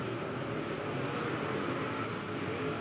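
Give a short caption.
Dirt late model race cars' V8 engines running at racing speed, a loud, steady engine noise with no breaks.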